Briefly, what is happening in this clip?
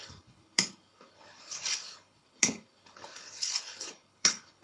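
Wire balloon whisk stirring cake batter in a stainless steel bowl.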